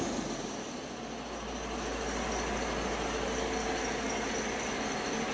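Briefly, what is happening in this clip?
Detroit Diesel DD15 inline-six truck diesel running steadily at idle.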